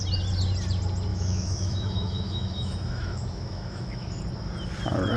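Outdoor ambience: a steady high insect buzz, with small birds chirping in short runs over a low rumble. Near the end comes a brief, louder call.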